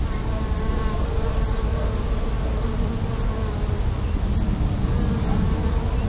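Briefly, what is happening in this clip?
Garden ambience.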